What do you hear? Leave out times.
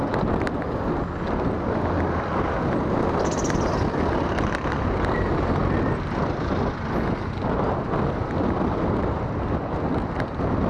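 Heavy, continuous wind buffeting on a bicycle-mounted camera's microphone during a ride in traffic, mixed with passing motor vehicle noise.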